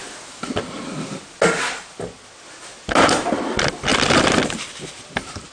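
Handling noise as a camera is picked up and moved closer. There is a sharp knock about one and a half seconds in, a stretch of rubbing and scraping from about three to five seconds, and a few sharp clicks near the end.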